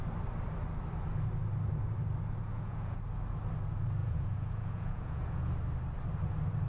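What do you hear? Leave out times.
Ford Shelby GT500's supercharged 5.4-litre V8 and road noise while the car is driving, a steady, loud low drone with no revving.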